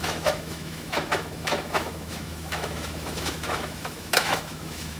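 A cloth wiping in quick strokes over the polished front panel of a wall-mounted Bang & Olufsen Beosystem 4500, buffing off stainless-steel polish: soft swishes about every half second, one louder near the end, over a faint steady low hum.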